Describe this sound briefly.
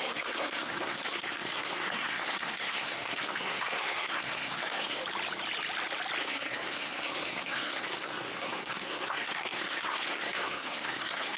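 Many fish splashing and churning at the surface of a pond: a continuous crackle of small splashes with no break.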